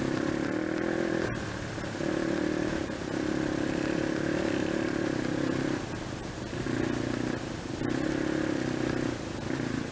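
Dirt bike engine running under throttle, pulling in surges of one to four seconds with the revs dropping back in between. It settles to a lower, steadier note near the end.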